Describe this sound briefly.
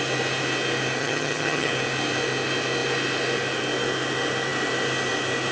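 Stand mixer running steadily at lowered speed, whipping egg, egg yolk and sugar, as melted white chocolate is poured in a little at a time. The motor gives an even hum with a faint high whine.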